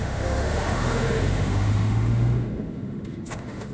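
A motor vehicle's engine running close by, a low rumble that drops away about two and a half seconds in.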